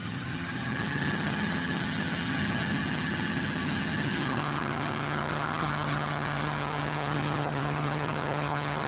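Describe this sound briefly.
Nitrous-fed minivan engine held at steady high revs during a burnout attempt, a flat, even engine note.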